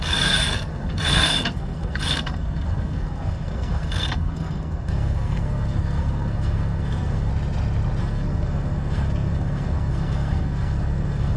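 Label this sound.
winch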